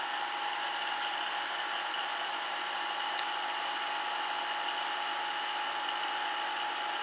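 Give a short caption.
Homemade dual-rotor permanent-magnet motor with coil-driven rotors spinning at high speed, about 3,470 rpm, giving a steady, unchanging whine.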